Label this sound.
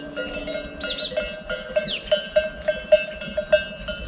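cowbell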